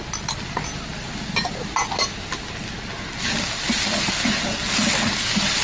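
A few light clicks, then a little past halfway a flat metal spatula starts stirring and scraping masoor dal lentils frying with spices in a metal kadai: sizzling with rhythmic scraping strokes, about three or four a second.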